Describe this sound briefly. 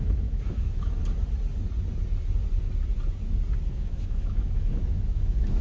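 Low, steady rumble of a car driving slowly, heard from inside the cabin: engine and tyre noise on a rough street.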